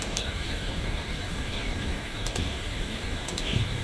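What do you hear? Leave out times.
Computer mouse clicking: four quick double clicks spread through, over a faint steady hiss.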